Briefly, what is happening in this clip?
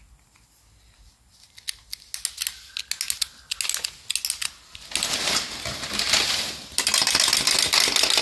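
Clockwork wind-up toy chick, wound with its key in scattered clicks.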